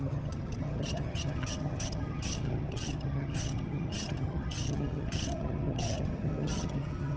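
Hand ratchet with a hex-bit socket clicking about twice a second as it is swung back and forth, turning a final-drive oil plug in. The clicking starts a little over half a second in.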